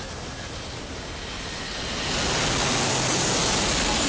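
Strong wind blowing across the microphone: a rough rumbling hiss that gets louder about two seconds in and stays loud.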